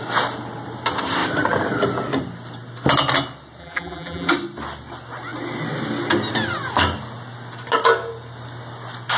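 Clicks, clunks and sliding scrapes of a homemade manual cylindrical screen printer being worked by hand: the drawer-slide carriage and squeegee move across the inked screen over a glass mason jar. Near the end the glass jar is lifted out of its carriage.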